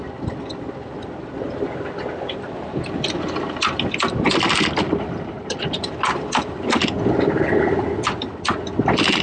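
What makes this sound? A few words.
boat motor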